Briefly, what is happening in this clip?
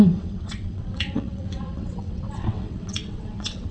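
A woman chewing a mouthful of dal and rice.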